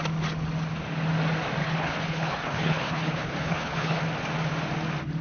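Surf and wind ambience on a rocky shore: an even wash of noise that swells for a couple of seconds, over a steady low hum that pulses about twice a second.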